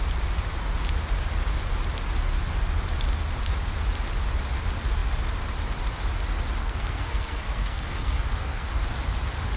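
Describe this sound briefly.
Heavy rain falling steadily through forest foliage: a dense, even hiss with a deep rumble underneath and scattered drop ticks.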